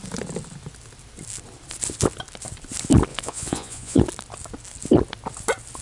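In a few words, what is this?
chewing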